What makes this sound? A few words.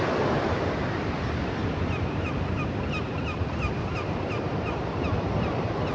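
bird flock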